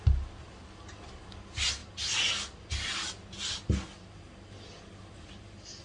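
Hands kneading crumbly flour-and-butter pastry dough on a silicone baking mat: about five dull thumps as the dough is pressed down, and a dry rasping rub of hands and dough across the mat in the middle.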